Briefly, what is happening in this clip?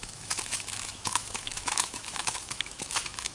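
Hooves of a Norwegian Fjord stallion striking a gravel road under a rider, a steady run of hoofbeats.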